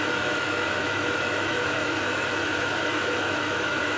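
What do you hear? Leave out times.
Kenwood Chef stand mixer running at a constant speed, its motor and gearing giving a steady whine as the beater turns cake batter in the steel bowl.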